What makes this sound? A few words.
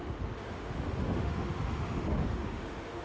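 ambient noise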